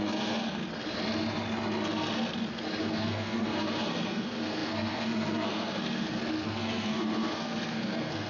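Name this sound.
pen on paper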